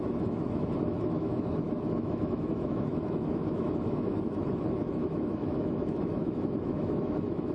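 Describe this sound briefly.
Steady cabin noise inside a jet airliner in flight.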